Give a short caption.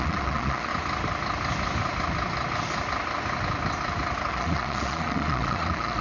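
Scania fire truck's diesel engine running as the truck pulls slowly out of the station and onto the road.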